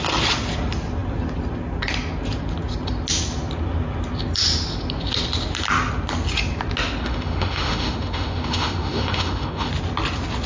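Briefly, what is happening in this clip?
Sketchbook and drawing materials being handled: scattered soft clicks, taps and creaks over a steady low hum.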